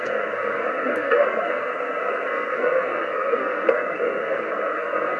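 Shortwave static from a Kenwood HF transceiver's speaker, tuned in upper sideband: a steady hiss cut off above and below the voice range, with faint, unintelligible voice fragments under it.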